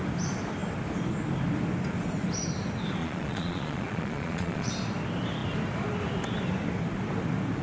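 Steady background ambience with a low hum, over which birds give short high chirps every couple of seconds; one sharp click about three and a half seconds in.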